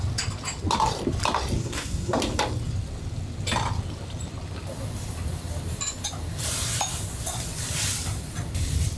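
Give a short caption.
A metal ladle scraping and clanking irregularly against a wok while a sauce simmers and sizzles in it. Underneath runs the steady low rush of a gas wok burner.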